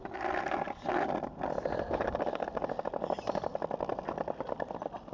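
BMX bike hopping down off a concrete ledge and rolling away across pavement, with a bump about half a second in, then a fast, even clicking rattle as it coasts.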